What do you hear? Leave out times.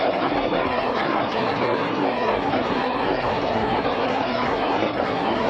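RS-25 liquid-hydrogen/liquid-oxygen rocket engine (the Space Shuttle Main Engine) firing continuously in a static test: a steady, unbroken rushing roar that holds an even level throughout.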